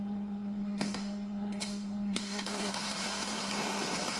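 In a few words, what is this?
welding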